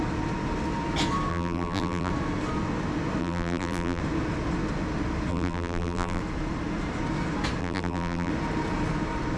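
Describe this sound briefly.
Steady cabin noise of a Boeing 787-10 taxiing, its Rolls-Royce Trent 1000 engines at idle: an even low rumble with a faint steady whine over it and a few light clicks.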